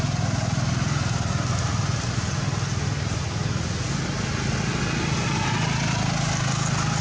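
Steady low hum of a running motor engine, a little louder in the last couple of seconds.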